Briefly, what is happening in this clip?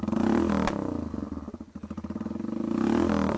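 Single-cylinder Yamaha YBR motorcycle engine running through an SC-Project extended slip-on exhaust with a bent tip, held on by hand. The throttle is blipped several times, each rev rising and falling back.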